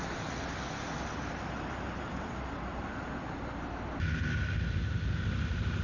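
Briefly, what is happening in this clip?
Land Rover Discovery Td5's five-cylinder turbodiesel engine running hard under load, in pieces that change abruptly.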